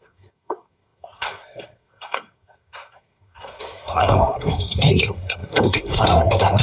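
Short clicks and scrapes of a metal screwdriver working inside the plastic drain-pump housing of a top-load washing machine, prying out a coin that was stuck in the pump. About three and a half seconds in, a louder, dense run of knocks, clicks and handling noise starts as the pump and hoses are handled.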